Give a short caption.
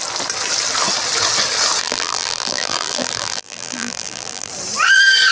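Onions, tomatoes and masala sizzling in hot oil in a pan while a metal spatula stirs and scrapes them. The sound breaks off in short gaps between clips.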